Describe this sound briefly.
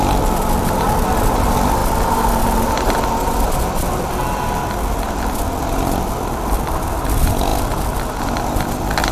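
Wind buffeting the microphone of a bike-mounted camera during a bicycle ride, with rolling road rumble. A few sharp rattles or knocks come from bumps along the way.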